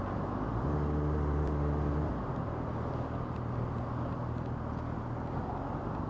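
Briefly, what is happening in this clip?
Yamaha FZ8's inline-four engine running at low revs through slow traffic.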